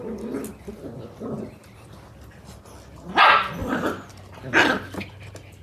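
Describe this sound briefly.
Blue heeler (Australian cattle dog) puppies barking as they play-fight.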